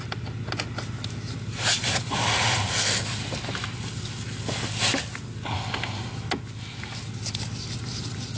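Scattered clicks and short scrapes of a stubby screwdriver and gloved hands working loose the last screw of a plastic HVAC blend door actuator, with sharper clicks about five and six seconds in, over a steady low hum.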